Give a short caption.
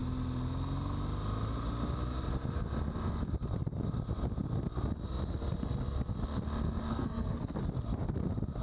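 BMW R1200GS flat-twin engine running at moderate road speed, mostly covered by steady wind noise on the bike-mounted camera's microphone.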